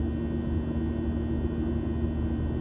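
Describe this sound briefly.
Jet airliner cabin noise from inside the plane in flight: a steady low rumble of engines and airflow, with a few steady whining tones over it.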